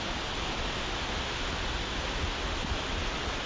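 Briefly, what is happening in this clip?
Steady, even hiss with a low rumble underneath, unchanging throughout.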